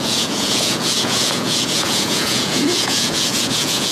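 Whiteboard eraser rubbing across a dry-erase whiteboard in quick back-and-forth strokes, about four a second, as the board is wiped clean.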